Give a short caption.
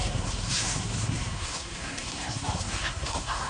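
Open-air market ambience.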